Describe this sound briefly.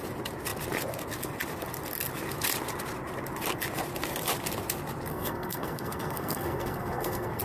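Large fresh green leaves rustling and crackling in the hands as their stiff midribs are stripped off.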